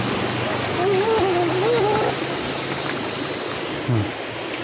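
Steady rush of running water, with the hum of a motorbike engine fading away. A short wavering voice sounds between one and two seconds in.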